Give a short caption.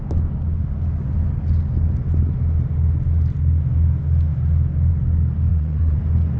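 A loud, steady low rumble that pulses evenly.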